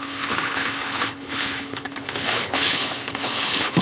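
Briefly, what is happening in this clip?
A cloth towel rubbing condensation off the plastic viewing windows of a styrofoam egg incubator, in repeated wiping strokes. A steady low hum runs underneath.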